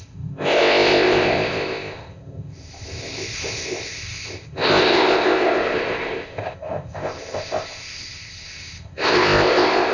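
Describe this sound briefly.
A latex party balloon being blown up by mouth.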